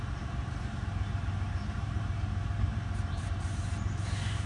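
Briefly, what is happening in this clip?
Aerosol can of insecticide spray jetting a stream.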